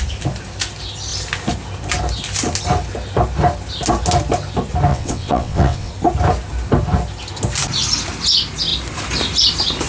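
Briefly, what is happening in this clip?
Light metallic clicks and knocks as the handwheel is fitted onto the machine's shaft.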